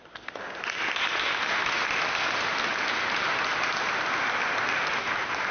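Audience applause: a few scattered claps, swelling about half a second in to full, steady applause.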